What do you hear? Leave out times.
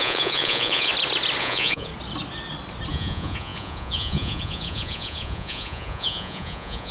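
Songbirds chirping and singing by a lake.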